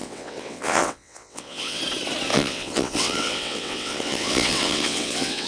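RC crawler truck's electric motor and drivetrain whining, the pitch rising and falling as the throttle is worked, over a steady rushing noise, starting about one and a half seconds in.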